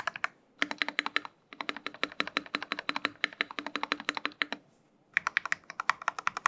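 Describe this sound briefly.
Fast typing on a Dark Project KD83a mechanical keyboard with factory-lubed Dark Project g3ms Sapphire linear switches in a steel plate and CSA PBT keycaps.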